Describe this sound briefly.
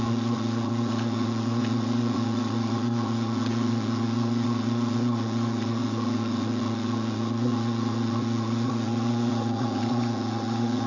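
Strauch Mad Batt'r electric drum carder running steadily, a constant motor hum, while carding dog hair.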